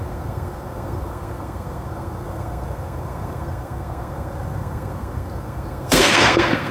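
A single shot from a Sako S20 bolt-action rifle in .308 Winchester, firing a 165-grain Hornady GMX copper load, about five and a half seconds in. The report dies away over about half a second, followed by a couple of faint clicks.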